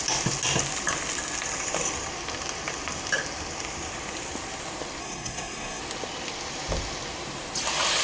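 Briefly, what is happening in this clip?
Lion's mane mushroom crumble with onions and peppers sizzling in a stainless steel pan, with a fork now and then clinking and scraping against the pan as it is stirred.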